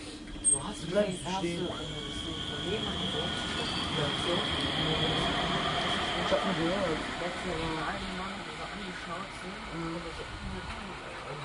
project: social ambiences/ listen to the people - in & outdoor nearfield recordings